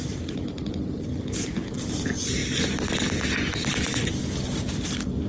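Low steady room hum, with a quick run of about ten light clicks lasting just over a second, about three seconds in.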